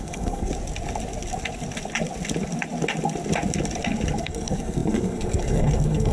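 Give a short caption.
Underwater sound heard through a diver's camera.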